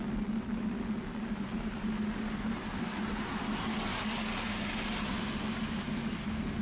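A car driving past close by on a wet road: the hiss of its tyres on the wet asphalt swells and fades about three and a half to five and a half seconds in, over steady background rain noise.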